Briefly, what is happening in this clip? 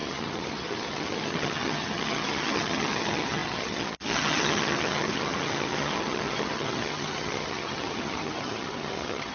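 Sea waves washing in over a rocky shore and draining between the rocks.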